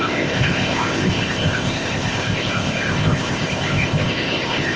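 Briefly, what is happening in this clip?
Steady mechanical hum and rush of basement plant-room machinery, with a few faint steady tones above it.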